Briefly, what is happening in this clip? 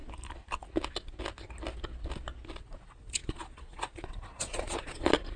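Close-miked eating: crisp, crunchy bites and chewing of raw vegetables such as green beans, a steady run of sharp crackling snaps.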